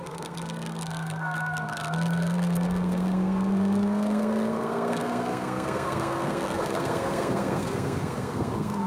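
2007 Honda Civic Si's four-cylinder engine, heard from inside the cabin, accelerating hard. Its pitch holds steady, then rises steadily for several seconds as the revs climb toward redline, and drops sharply near the end.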